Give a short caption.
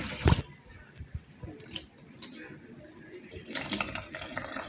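Rice being washed by hand in a plastic bowl of water: loud rhythmic swishing and sloshing as the grains are rubbed.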